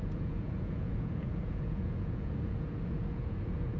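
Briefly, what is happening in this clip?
Cabin noise of an Airbus A320-214 on final approach, configured for landing. A steady low rush of its CFM56 engines and airflow, with a constant mid-pitched hum over it.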